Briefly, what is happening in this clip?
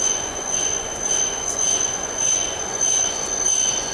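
JR East E5 series Shinkansen pulling into the platform and slowing to a stop.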